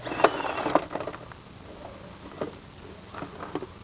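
1:18 scale Fire Horse Wrangler RC crawler tumbling on rocks, tipped over because it is top heavy: a burst of scraping and clattering with a short whine about half a second in, then a few light knocks as it scrabbles back onto its wheels.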